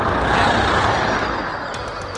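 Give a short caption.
A road vehicle passing by.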